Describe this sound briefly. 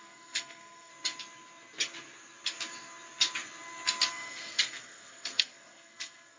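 Belt-driven mustard oil expeller running.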